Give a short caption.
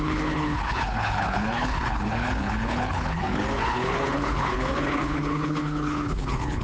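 BMW E36 drift car's engine revving hard.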